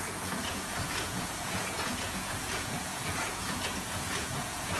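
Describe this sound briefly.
Automatic triangular nylon-mesh tea bag packing machine running: a steady clatter of rapid clicks over a constant hiss.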